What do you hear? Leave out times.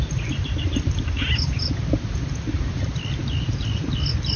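Insects in a rice field droning steadily at a high pitch.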